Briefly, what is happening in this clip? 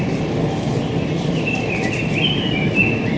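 Forest ambience: birds chirping and calling throughout, over a steady low background noise with scattered light clicks.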